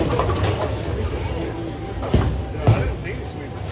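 Busy bowling-alley din: a murmur of voices, with two sharp knocks about half a second apart a little past the middle, the second louder.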